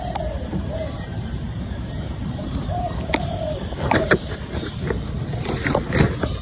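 Handling noise on a phone's microphone as a monkey fumbles the phone: scattered knocks and scrapes from about halfway through, the sharpest just before the end. Behind them a bird gives short repeated calls.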